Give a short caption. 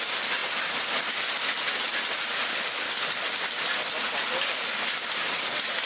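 Heavy rain mixed with hail pelting puddled, flooded ground: a dense, steady hiss of countless small impacts.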